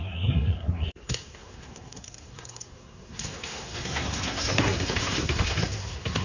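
A kitten's claws skittering and scrabbling on a tile floor: a dense run of rapid clicks that starts about three and a half seconds in.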